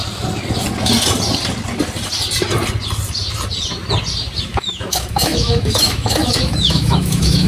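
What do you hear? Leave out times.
Chickens clucking and chirping in short, falling calls, over wet crunching and chewing of watermelon.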